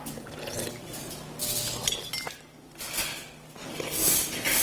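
Eating at a crowded table: metal chopsticks and spoons clinking against ceramic bowls and dishes, with several short, noisy bursts of eating sounds, the loudest near the end.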